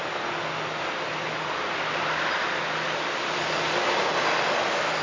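Steady mechanical noise, a loud hiss over a low hum that keeps cutting in and out, swelling slightly about four seconds in. The filmer believes it is circus machinery running.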